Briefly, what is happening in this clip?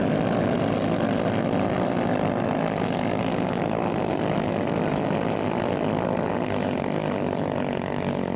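Small 6–7 hp engines of racing ketinting longtail boats running flat out: a loud, steady drone.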